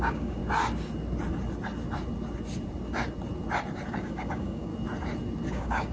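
Broad nib of a Pelikan M200 fountain pen moving over notebook paper as a word is handwritten: a series of faint, short scratches from the pen strokes, the strongest about half a second in.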